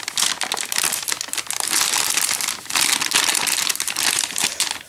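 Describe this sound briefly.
Anti-static plastic bag crinkling and rustling as a graphics card is worked out of it, with a few short pauses.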